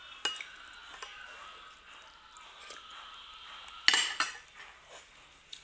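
Metal spoon and fork clinking and scraping against a ceramic plate while eating. The loudest clatter of cutlery on the plate comes about three and a half seconds in.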